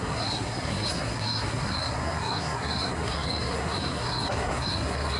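Crickets chirping steadily, about two to three chirps a second, over a low background rumble.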